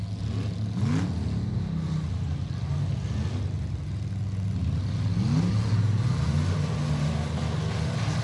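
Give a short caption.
Demolition derby trucks' engines running under load, with revs that rise and fall in pitch.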